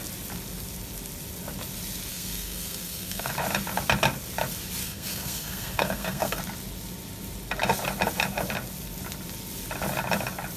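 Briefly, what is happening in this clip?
Chopped onions and whole spices sizzling in hot oil in a nonstick frying pan, browning.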